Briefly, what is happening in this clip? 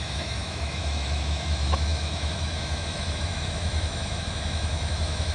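Diesel locomotive running slowly in a rail yard, heard at a distance as a steady low rumble that grows a little louder as it approaches.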